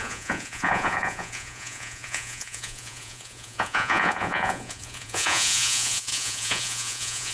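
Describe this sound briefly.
Food sizzling in oil in a frying pan.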